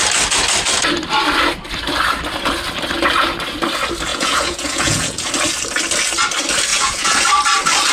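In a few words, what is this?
chaff cutter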